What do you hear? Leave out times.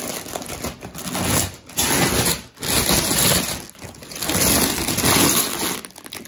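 Packing material being unwrapped and handled: crinkling and rustling in irregular bursts with short pauses.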